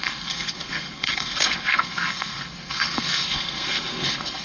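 Handling noise from hands moving the book's pages and the handheld phone filming it: a cluster of sharp clicks and paper rustles about one and a half seconds in, and a few softer ones around three seconds in.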